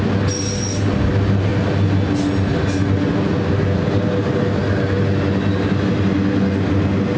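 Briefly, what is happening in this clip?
Long freight train of autorack cars rolling past at speed: a steady rumble and rattle of steel wheels on the rails.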